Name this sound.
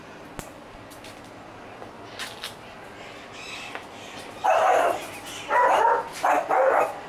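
animal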